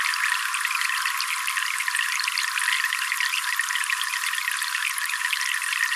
Al Quoz - Dubai - United Arab Emirates - Streaming Tap
Recording of a tap streaming water into a bucket in a small section of greenery.
Recorded using a Zoom H4.
"Tracing The Chora" was a sound walk around the industrial zone of mid-Dubai.
Tracing The Chora
16 January 2016